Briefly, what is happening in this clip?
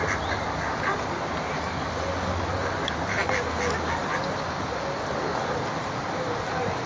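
Mallard ducks quacking in short, repeated calls while drakes scuffle over a female.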